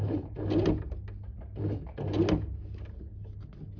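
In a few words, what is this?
sewing machine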